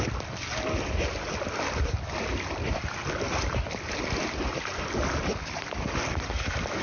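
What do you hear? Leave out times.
Wind buffeting the phone microphone in gusts, over the rushing and sloshing of floodwater as someone wades through it.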